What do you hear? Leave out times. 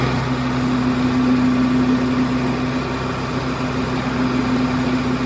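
Heavy diesel truck engine idling with a steady hum.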